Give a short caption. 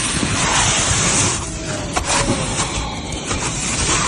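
Footsteps crunching through deep snow in a windy snowstorm: swells of hiss, with a few sharp clicks.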